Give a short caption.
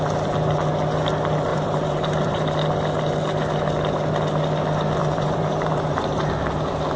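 Steady hum and hiss of a pan of curry simmering over a lit gas burner, with faint bubbling.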